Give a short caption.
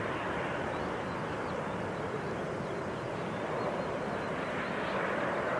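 Jet engine noise from a Boeing 737-900 on final approach.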